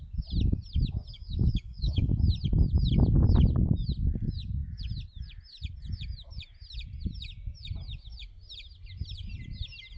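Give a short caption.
Domestic chicks peeping.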